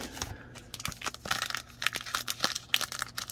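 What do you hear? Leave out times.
Trading-card pack wrapper being crinkled and torn open by hand.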